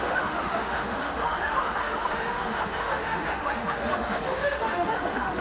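Studio audience laughing, one long unbroken laugh.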